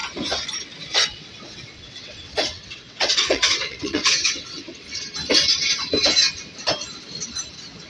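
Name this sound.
train wheels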